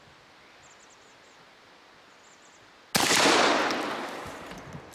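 A single shot from an AK-style 12-gauge shotgun firing a Ball and Chain bolo shell, about three seconds in, its echo fading away over about two seconds. Faint bird chirps before the shot.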